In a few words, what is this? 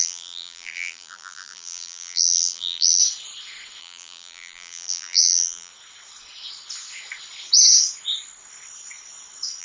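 bird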